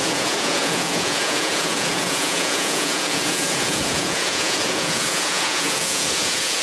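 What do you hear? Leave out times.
Marvel Series 8 Mark vertical band saw running: a steady mechanical running noise from the blade and drive.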